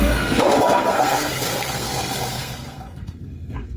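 Commercial toilet with a chrome flushometer valve flushing: a loud rush of water that peaks about a second in and fades away by about three seconds.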